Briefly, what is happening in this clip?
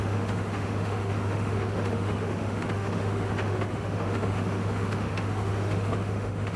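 Diesel locomotive pushing a snow plow through deep snow: a loud, steady rumble with a constant low drone and the rush of thrown snow.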